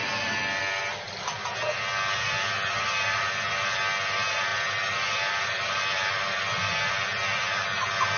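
Handheld angle grinder with an abrasive wheel running against the chromed steel rod of a hydraulic cylinder: a steady motor whine with a grinding hiss. It dips briefly about a second in, then carries on steadily.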